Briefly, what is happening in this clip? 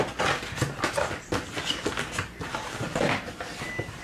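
A soccer ball being worked out of its cardboard box by hand: irregular rustling, scraping and tapping of the packaging.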